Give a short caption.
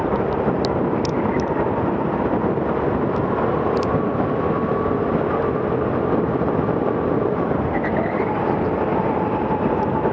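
Go-kart running on a track, heard from onboard: a loud, steady rush of motor and wind noise, with the motor's pitch slowly rising and falling as the kart speeds up and slows for corners.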